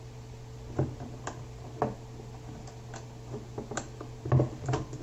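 A few faint, separate clicks and taps of hands handling a plastic trail camera housing, the loudest about two-thirds of the way in, over a low steady hum.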